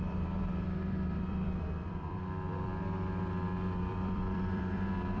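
Yamaha Inviter snowmobile's small two-stroke engine running at a steady trail-cruising speed, its note dipping briefly about one and a half seconds in.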